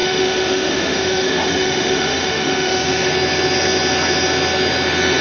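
Fieldpiece VP85 vacuum pump running with a steady, even hum as it evacuates a 50-pound refrigerant recovery tank down to a deep vacuum of a few hundred microns.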